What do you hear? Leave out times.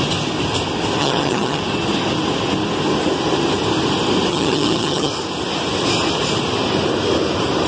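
Loaded hopper wagons of a freight train rolling past close by: a loud, steady rumble of steel wheels on the rails.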